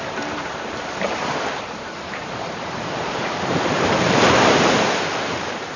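Ocean surf washing in against the shore: a swell of noise that builds to a peak about four and a half seconds in and then falls back, with wind buffeting the microphone.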